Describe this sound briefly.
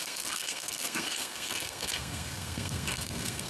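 Axe blade shaving curls off a split stick of firewood held on a chopping block: scraping cuts with several sharp clicks and knocks of steel and wood.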